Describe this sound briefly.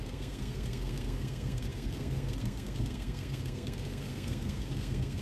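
Heavy rain falling on a car's roof and windshield, heard from inside the cabin, over the steady low rumble of the engine and tyres on a wet road.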